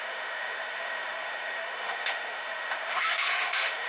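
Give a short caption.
Metal-spinning lathe running with a steady hum.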